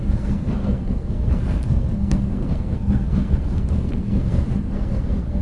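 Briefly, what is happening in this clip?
Room tone: a steady low hum with a few faint clicks, and no sound from the video being played, whose audio is not coming through the room's sound system.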